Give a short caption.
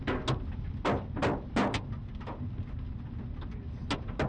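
Large hailstones hitting the van's body and cracked windshield, heard from inside the cab: irregular sharp bangs, sometimes two or three close together, over a steady low rumble of road and wind noise.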